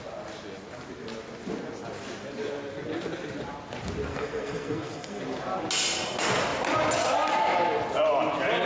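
Two sharp clashes of steel longsword blades, about half a second apart, with a brief ring, then loud voices calling out.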